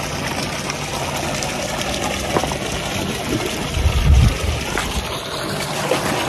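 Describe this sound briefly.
Steady trickling of running water.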